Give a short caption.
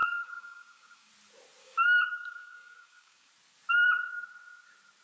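Pygmy owl singing: a long series of single short whistled notes on one pitch.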